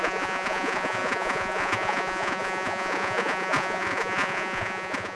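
Audience applauding: steady, sustained clapping that begins to fade out near the end.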